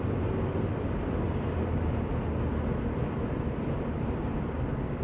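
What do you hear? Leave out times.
Steady road and engine noise heard from inside a moving car's cabin, mostly a low rumble.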